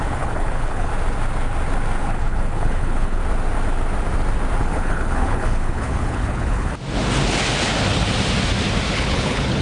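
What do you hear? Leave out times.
Busy city street noise.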